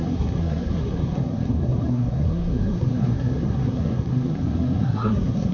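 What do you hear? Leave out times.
Steady low roar of cabin noise inside an Embraer ERJ145 climbing out after takeoff: its two Rolls-Royce AE 3007 turbofans at climb power, along with rushing airflow.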